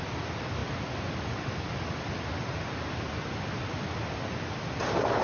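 Steady rush of water pouring over river rapids. About five seconds in it jumps suddenly to a louder, brighter rush.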